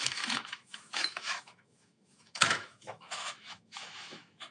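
Watercolour paint pots and palette being handled, clinking and rattling in a run of short clatters, with one sharp clink a little under two and a half seconds in.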